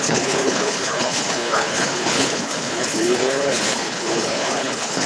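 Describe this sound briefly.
A dog sled running over a packed snow trail: a steady hiss with scattered knocks and rattles from the sled, and indistinct voices talking over it.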